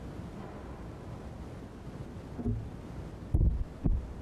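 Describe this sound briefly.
Steady hiss of room noise picked up by the church microphones.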